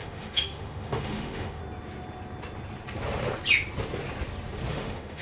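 Budgerigars giving short chirps that fall in pitch, three times (about half a second in, past the middle, and near the end), with wings flapping as birds land on and take off from the tray.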